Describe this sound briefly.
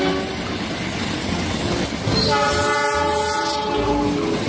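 Diesel locomotive's multi-tone air horn sounding a chord in separate blasts.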